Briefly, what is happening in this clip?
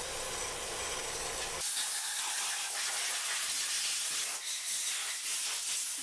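Many sharp clicks and metal knocks as bolts are worked on an engine's flywheel with a cordless impact wrench.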